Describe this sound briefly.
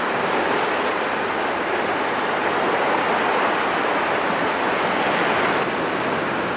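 Steady rushing noise that holds at an even level.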